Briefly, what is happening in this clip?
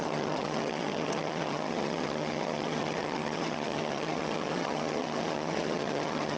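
River rapids in high flow, a steady rush of whitewater.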